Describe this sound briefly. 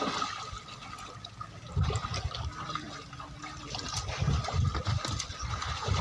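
Water sloshing and splashing as water buffaloes wade and shift about in shallow muddy water, with several stronger surges of splashing.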